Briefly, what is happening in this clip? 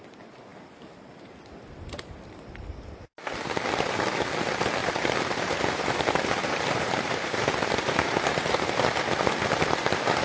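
Heavy rain falling steadily on a tarp fly sheet overhead.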